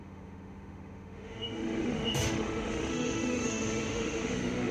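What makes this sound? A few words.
CNC mill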